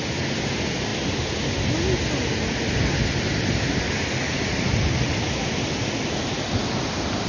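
Steady, even rush of water from Hundru Falls, which drops from a great height, and the river flowing on below it.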